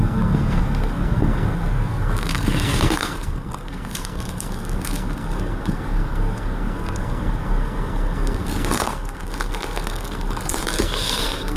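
Plastic-wrapped cardboard parcel being handled and opened by hand: the plastic wrap and packing tape crinkle in a few short bursts, and the cardboard tears near the end.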